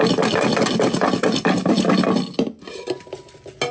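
Garlic cloves rattling inside a lidded steel bowl that is shaken hard in quick strokes, about six a second, to knock their papery skins off. The shaking stops abruptly about two-thirds of the way in, followed by a single sharp knock near the end.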